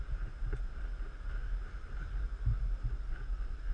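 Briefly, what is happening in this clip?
Low, constantly wavering rumble of handling noise from a handheld camera carried at walking pace, over the steady hum and hiss of a large hall's ambience.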